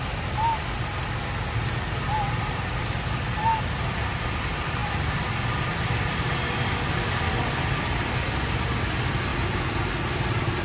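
Steady low outdoor rumble, with three short rising-and-falling animal calls about a second and a half apart in the first half.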